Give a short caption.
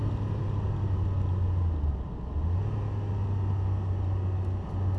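Classic Porsche 911 flat-six engine running hard on a race track, heard from inside the cabin. Its steady note breaks briefly a few times, at gear changes.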